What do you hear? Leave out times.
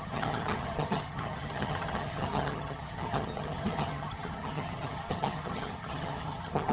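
Enshu Railway electric train running at speed, heard from inside the front car: a steady low rumble of wheels on rail with irregular clacks over rail joints.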